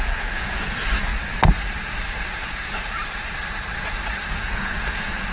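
Rushing whitewater and wind rumbling on an action camera riding a raft through river rapids, with one sharp knock about one and a half seconds in.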